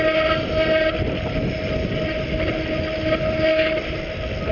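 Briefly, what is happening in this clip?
Mountain bike descending a dirt singletrack: tyres rumbling over the dirt and wind buffeting the camera microphone. A steady whine from the bike comes and goes several times.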